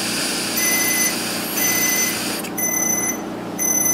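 Handheld AlcoHawk breathalyzer beeping about once a second while a man blows a steady breath into its mouthpiece. The blowing stops about three seconds in, and the beeps keep going as the unit takes its reading.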